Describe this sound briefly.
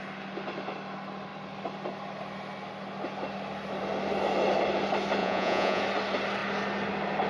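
KiHa 120 single-car diesel railcar pulling away from a station, its diesel engine running with a steady drone that grows louder as the car gathers speed and comes nearer.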